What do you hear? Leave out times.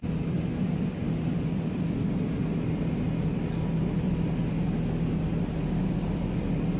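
Steady low rumble of an Airbus A380 airliner's cabin in flight: engine and airflow noise heard inside the cabin.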